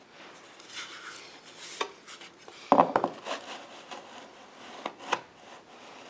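Drywall knife scraping wet joint compound along a baseboard molding: a few short, faint scrapes and clicks, the loudest about two and a half seconds in.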